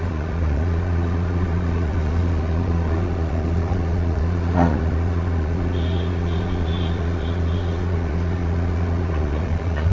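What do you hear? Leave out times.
Truck-mounted borewell drilling rig and its ELGi air compressor running steadily with a deep hum and a steady whine.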